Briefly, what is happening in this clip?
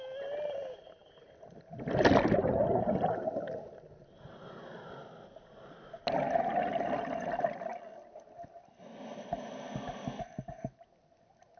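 Scuba regulator breathing underwater: a faint hiss on each inhalation.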